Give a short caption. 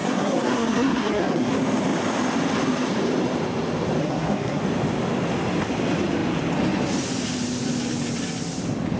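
Electric regional train running into a station and coming to a stop.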